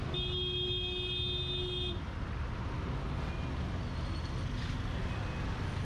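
Slow motorcycle ride in dense street traffic: a steady low rumble of engines and road noise, with a vehicle horn held once for about two seconds near the start.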